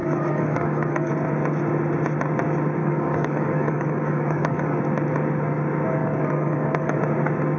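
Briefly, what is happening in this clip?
Steady cabin noise of an Airbus A319 taxiing with its jet engines at idle. A strong low hum sits under a rushing noise, with a few fainter steady tones above it.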